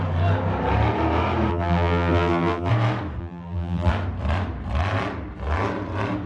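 Monster truck engine running loud and steady, then revving hard in a quick series of blips, about two a second, from about halfway through as the truck launches over crushed cars.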